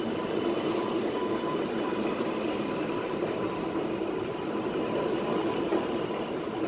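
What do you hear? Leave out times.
R188 subway train pulling out of the station and gathering speed.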